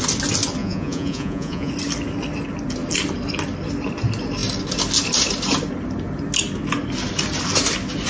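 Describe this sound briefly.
Close-miked chewing of a mouthful of fried fish taco, with many small wet clicks and soft crunches.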